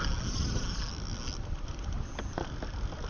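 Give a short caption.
Wind buffeting the microphone over water sloshing against a small boat.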